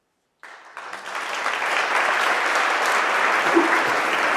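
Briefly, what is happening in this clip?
Audience applauding.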